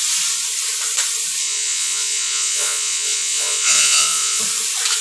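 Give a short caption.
Meat sizzling steadily on a tabletop grill plate, with scattered clicks of forks and chopsticks against the plate and dishes.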